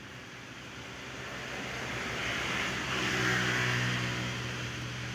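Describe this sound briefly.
A motor vehicle passing by.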